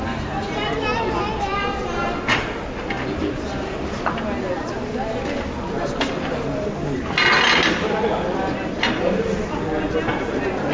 Rue Ducis, Chambéry, France - Place du Théâtre
Place du Théâtre Charles Dullin . Ceux qui viennent s'assoir pour boire un pot en terrasse et ceux qui viennent boire l'eau à la fontaine publique.